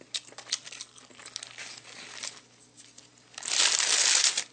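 Paper food wrapper crinkling in the hands with many small sharp crackles, then a louder rustle lasting about a second, starting about three and a half seconds in.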